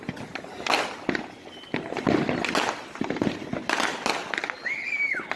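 Fireworks going off: irregular sharp bangs and cracks, about seven in a few seconds, several coming in quick pairs.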